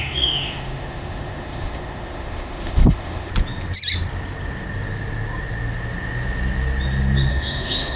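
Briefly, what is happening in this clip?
Female yellow-bellied seedeater (papa-capim) calling.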